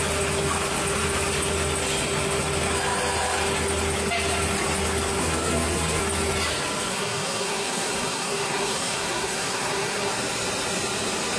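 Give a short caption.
Hydraulic injection moulding machine running a six-cavity PET preform mould.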